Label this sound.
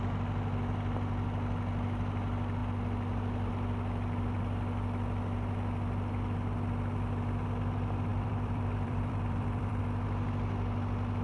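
engine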